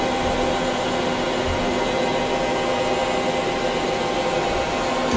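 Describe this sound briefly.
Hitachi Seiki TS-15 CNC turning center running its program: a steady machine hum with several held whining tones.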